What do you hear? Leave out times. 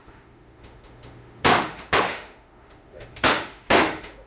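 Handgun shots fired on an indoor range, about two dozen single shots at an uneven pace, sometimes in quick pairs, each with a short echo off the enclosed range.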